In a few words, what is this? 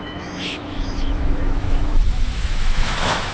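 bird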